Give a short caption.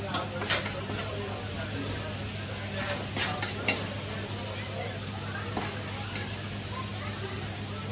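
Tantuni meat frying in oil on a wide shallow pan, a steady sizzle with scattered sharp clicks of metal utensils against the pan. A steady low hum runs underneath.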